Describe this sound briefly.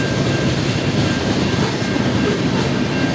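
Freight train of loaded tank cars rolling past: a steady rumble of steel wheels on rail with repeated clacks over the rail joints and a thin steady squeal.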